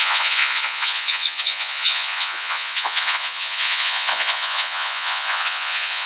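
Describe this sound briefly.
Thin egg omelette frying in oil in a frying pan: a steady sizzle with scattered crackles.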